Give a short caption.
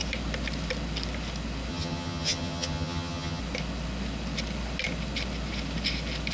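Scattered light clicks and metal taps of parts being handled as the light assembly is fitted back onto a Zeiss SL120 slit lamp and its Allen screws are set in by hand.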